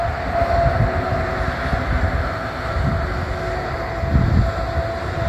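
Wind buffeting the microphone in uneven low gusts, with a steady higher hum running underneath.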